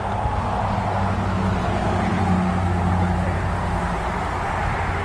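A heavy vehicle's engine droning low and steady over traffic noise, growing louder through the middle and easing off toward the end as it passes.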